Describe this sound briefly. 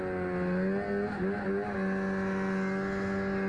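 Mountain snowmobile engine heard from the rider's seat.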